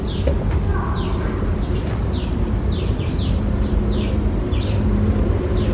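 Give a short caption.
Birds calling in a rapid run of short falling chirps over a steady, high-pitched insect drone.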